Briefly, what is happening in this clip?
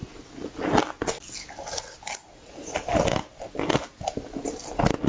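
Close-up crunching and chewing of shaved ice and frozen ice chunks: quick runs of sharp crunches with short pauses between mouthfuls, with a metal spoon scooping ice from a steel pot.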